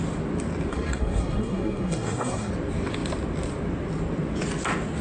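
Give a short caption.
Pages of a large, heavy-paper art book being turned by hand.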